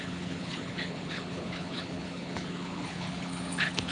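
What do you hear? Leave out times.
Pit bull puppy scuffling and tugging at a belt on a concrete floor.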